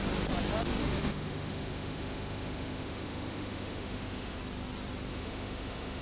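Steady noisy stadium crowd ambience under heavy hiss and a low hum from an old television broadcast recording. Just over a second in, the high hiss drops away suddenly, leaving a duller steady noise.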